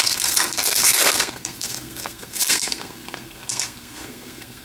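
Foil wrapper of an Upper Deck hockey card pack tearing open and crinkling, loud and continuous for about the first second and a half, then a couple of brief crinkles as it is handled.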